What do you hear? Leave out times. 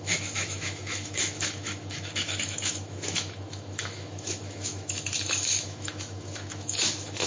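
A metal spoon scraping the scales off a raw whitefish on a plastic cutting board: a quick, irregular run of short scratchy strokes.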